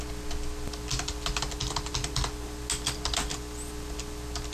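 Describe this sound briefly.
Typing on a computer keyboard: irregular runs of keystroke clicks, in quick bursts with short pauses, over a steady low electrical hum.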